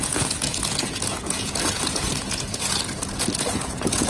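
Thin clear plastic packaging crinkling as it is pulled and crumpled off a new Wi-Fi router, a dense run of crackles.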